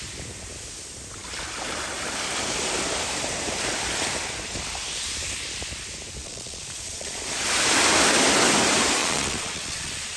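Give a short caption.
Small sea waves breaking and washing up and back over a fine pebble beach.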